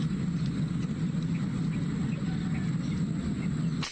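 A steady low rumble. About four seconds in it drops out for a moment under a short hiss.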